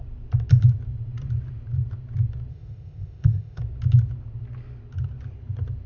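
Typing on a computer keyboard: irregular keystrokes, about three a second, each a sharp click with a dull low thud.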